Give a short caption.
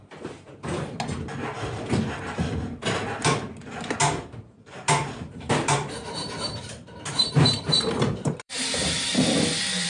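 Hand tools clicking and knocking against the metal parts of a sewing machine head being assembled, in irregular sharp taps.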